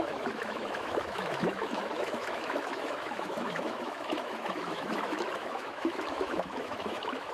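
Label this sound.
river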